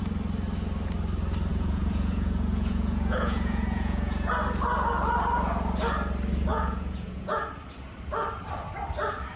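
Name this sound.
dog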